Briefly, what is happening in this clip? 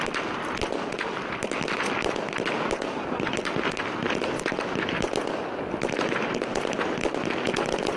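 Many pistols firing along a firing line, shots overlapping in a dense, continuous crackle that starts abruptly right at the outset and runs on without pause.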